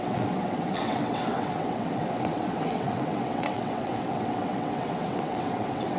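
A few sharp metallic clicks of surgical instruments, a needle holder and forceps, as skin sutures are placed, the loudest about three and a half seconds in. Behind them runs a steady low hum.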